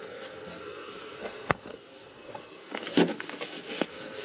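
A single sharp metal click a little under two seconds in, then a short clatter of small metal handling sounds about three seconds in, from a hex key being fitted to and worked on the Allen bolt of a car door handle.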